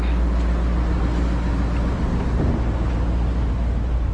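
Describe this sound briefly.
Engine of a wooden outrigger fishing boat under way, running at a steady low drone, with water rushing past the hull.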